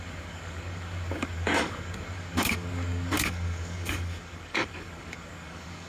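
Porter-Cable nailer firing into pallet-wood slats: three sharp shots in the middle, with a softer knock just before them.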